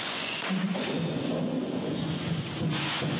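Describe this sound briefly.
Slaughterhouse machinery and steel fittings: a steady high metallic squealing.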